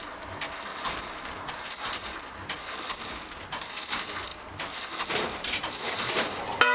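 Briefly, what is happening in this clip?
Full peal of three swinging bronze church bells tuned D♯', G♯' and B', heard from inside the belfry.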